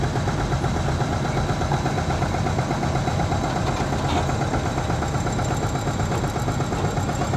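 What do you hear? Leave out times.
Bitumen distributor truck's engine running steadily while it sprays prime coat.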